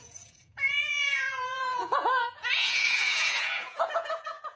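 Tabby house cat yowling: one long drawn-out yowl falling slightly in pitch, a couple of short bent cries, then a breathy hiss lasting about a second, and more short cries near the end. It is the agitated yowling of a jealous cat that sees its owner holding another cat.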